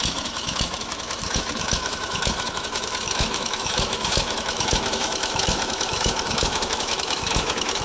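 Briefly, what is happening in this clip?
Ideal Model R hit-and-miss engine on a vintage Ideal reel lawn mower running: a fast, even clatter of mechanical ticks.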